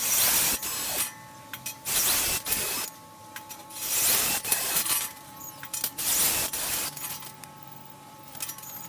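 Hand tool scraping on steel in slow repeated strokes, each under a second long, about one every two seconds.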